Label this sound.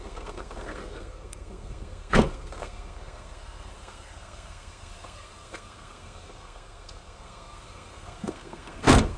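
car door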